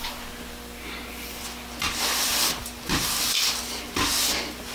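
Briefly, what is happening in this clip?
Push broom sweeping a concrete floor: the bristles swish across it in short strokes, broken by about five sharp knocks of the broom on the floor.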